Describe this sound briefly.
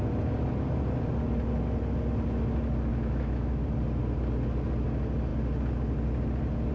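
Aquila A210's Rotax 912 four-cylinder engine and propeller running steadily.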